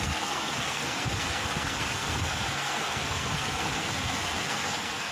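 Steady background hiss with low, uneven rumbles underneath. It fades a little near the end, then cuts off.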